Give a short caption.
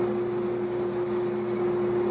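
Combination belt and disc sander running steadily while a balsa wood dragster body is sanded on the disc, mixed with the dust exhaust system running: a constant motor hum under a loud rushing hiss. The higher hiss thins out and returns several times.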